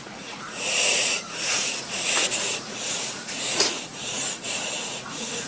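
A person's breathy wheezing and snorting close to the microphone, in repeated bursts about a second apart.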